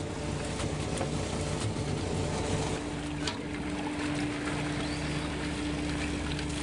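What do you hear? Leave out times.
A commercial fishing boat's engine running steadily under wind and water noise.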